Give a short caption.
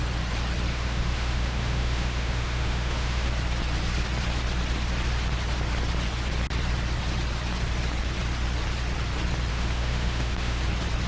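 Steady hiss and low hum of an old film soundtrack.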